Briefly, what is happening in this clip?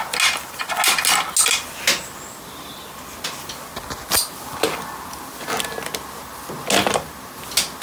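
Irregular sharp clicks and short light rattles from a motorcycle's switches and wiring being worked during an electrical test.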